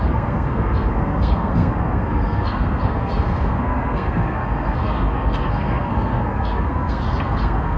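Outdoor ambience: a steady low rumble with many short, faint high bird chirps scattered throughout.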